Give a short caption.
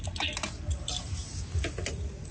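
Light, scattered clicks and taps of a small die-cast toy car being handled, over a low rumble.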